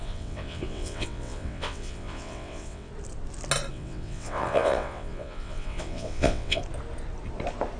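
Fingers mixing rice with mango dal and pickle on a plate: soft squishing with scattered small clicks and taps against the plate, picked up close by a clip-on microphone.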